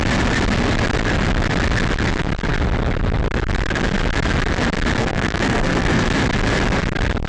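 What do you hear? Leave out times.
Loud, steady rush of wind and road noise on the microphone of a bike-mounted camera at highway speed, with a faint high whine running through it.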